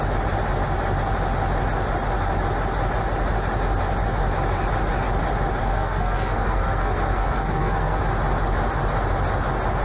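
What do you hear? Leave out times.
Heavy truck engine running steadily.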